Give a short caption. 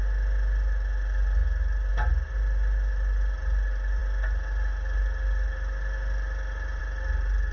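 Sawmill machinery running steadily.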